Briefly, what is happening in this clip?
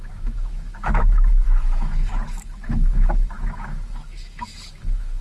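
Small outrigger canoe on open water, with irregular knocks and thumps on the boat and its outrigger over a steady low rumble, as an angler pumps and reels against a hooked fish.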